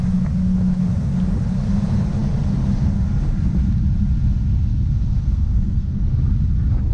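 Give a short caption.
Yamaha jet ski engine running at speed, a steady hum under heavy wind buffeting on the microphone.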